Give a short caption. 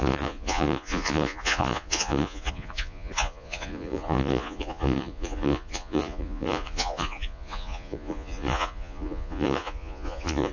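A person biting and chewing shaved ice: many short crunches one after another, with no pause.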